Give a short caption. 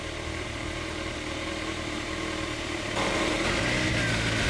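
Sport motorcycle being ridden on the road.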